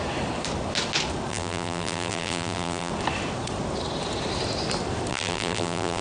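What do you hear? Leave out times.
Wood fire crackling in an open fire bowl: irregular sharp pops.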